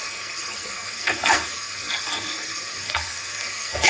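Chopped onion, green chillies and spices frying in oil in a steel pot with a soft, steady sizzle. Short clicks come about one and a half seconds in, and a louder clatter of a metal spoon against the pot starts near the end.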